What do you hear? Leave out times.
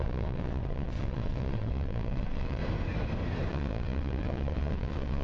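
Freight train passing close by on the track.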